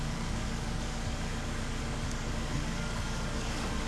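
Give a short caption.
Mercedes-Benz GLA200's engine idling steadily, heard inside the cabin as a low even hum.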